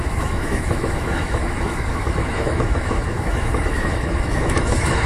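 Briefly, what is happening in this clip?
Electric train running along the line, heard from the front cab: a steady rumble of wheels on rail.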